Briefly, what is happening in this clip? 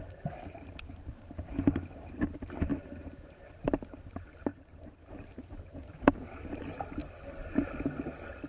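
Muffled underwater sound from a camera in a waterproof housing: water sloshing and a low rumble, with scattered sharp clicks and knocks.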